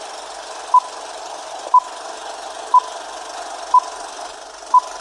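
Film countdown leader beeps: one short beep each second, five in all, over a steady hiss.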